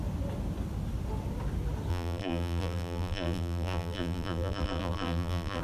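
Light, irregular clicks and taps of small parts being handled against a motorcycle's steel rear fender, starting about two and a half seconds in after a stretch of faint low hum.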